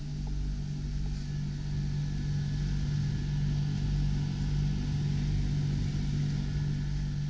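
Marine air-conditioning machinery running in a cabin's under-berth compartment: a steady, loud mechanical hum with a low droning tone and some hiss.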